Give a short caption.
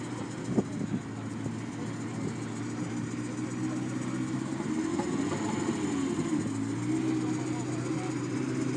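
Ferrari F50's V12 engine idling, its pitch rising and falling a couple of times with light throttle.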